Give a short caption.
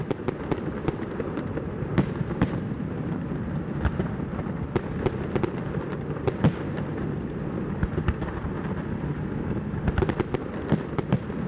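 Fireworks display: aerial shells bursting with sharp bangs.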